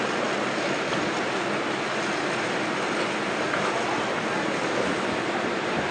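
Steady, even background noise of a covered railway station platform, with no single sound standing out.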